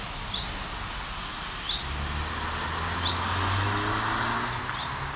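A road vehicle passing by, its engine and tyre noise swelling to a peak about three and a half seconds in. Over it a bird repeats a short, high chirp about every second and a half.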